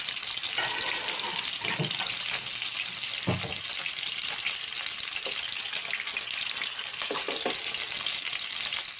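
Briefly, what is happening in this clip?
A whole parrotfish shallow-frying in hot oil in a nonstick pan: a steady hissing sizzle with a few scattered oil pops.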